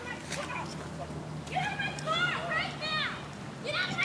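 Distant, high-pitched shouting voices in short bursts from about two seconds in, too far off to make out words.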